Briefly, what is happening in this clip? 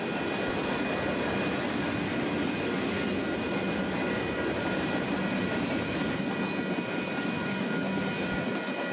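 Union Pacific freight cars rolling past on jointed rail: a steady rumble and clickety-clack of wheels on rails.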